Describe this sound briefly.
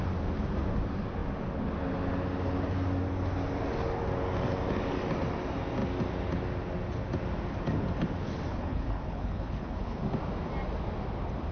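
Steady city street traffic noise.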